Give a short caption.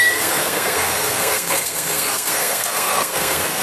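Metal lathe running, turning a large metal bearing ring clamped in a four-jaw chuck while the cutting tool scrapes across the spinning metal.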